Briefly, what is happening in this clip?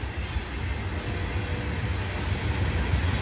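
Florida East Coast freight train passing.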